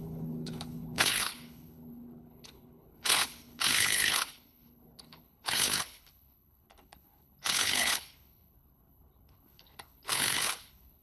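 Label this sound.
impact driver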